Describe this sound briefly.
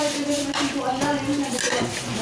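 Sliced carrots and cabbage are pushed off a plate with a utensil into a hot pan of frying meat, sizzling, with repeated clinks and scrapes of the utensil on plate and pan. Voices can be heard in the background.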